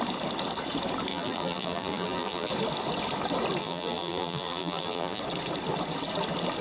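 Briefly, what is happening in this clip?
Underwater sound picked up inside a camera housing: a constant fizzing crackle.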